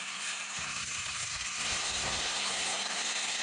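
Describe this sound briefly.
Electric angle grinder running with its disc grinding an aluminium rod, the noise swelling louder when the metal is pressed to the disc.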